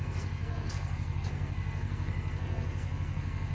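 An engine idling steadily with a low, even pulse, and faint ticks about every half second.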